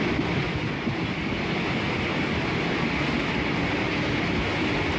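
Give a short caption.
Pushpak Express passenger train running across a railway bridge over the river, heard from inside the train: a steady, loud rumble and clatter of wheels on the rails.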